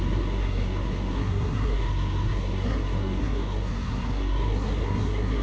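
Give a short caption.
BMW GS adventure motorcycle's engine running at a steady road pace, with wind and tire noise over a bike-mounted camera.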